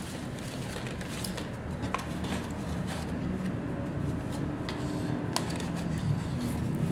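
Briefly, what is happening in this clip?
Paper and card rustling as hands handle packaging and small zippered velvet jewelry cases, with a few light sharp clicks and taps.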